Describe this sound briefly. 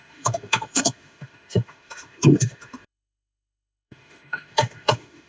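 Computer keyboard being typed on.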